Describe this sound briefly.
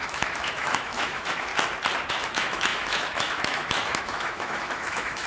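Audience applauding: many people clapping steadily at once, with a few sharp individual claps standing out.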